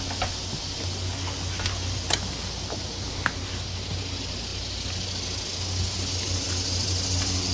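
Steady high-pitched insect chorus from the woods, growing louder near the end, with a few sharp clicks in the first few seconds.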